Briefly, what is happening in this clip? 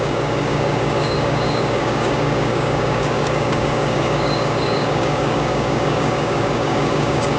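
Small electric motor running with a steady, even hum.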